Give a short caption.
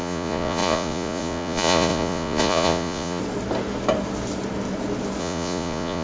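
Raw ground beef being pulled apart by hand in a nonstick skillet: soft squishing handling with scattered short knocks and taps of meat and fingers against the pan, over a steady low hum.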